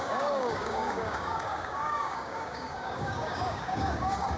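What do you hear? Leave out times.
A basketball dribbling on a hardwood gym floor and sneakers squeaking in short chirps as players run the court. Steady crowd chatter runs underneath throughout.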